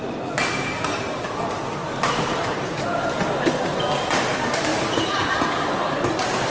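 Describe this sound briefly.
Busy badminton hall: irregular racket strikes on shuttlecocks from several courts and brief high sneaker squeaks on the court floor, over a babble of players' and spectators' voices echoing in the large hall.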